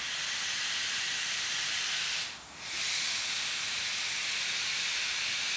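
Green tank steam locomotive's cylinder drain cocks venting steam in a loud, steady hiss, broken by a short gap about two and a half seconds in.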